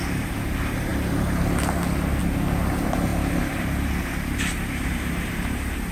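Low, steady rumble of motorbike traffic on a nearby road, with a few faint sharp clicks.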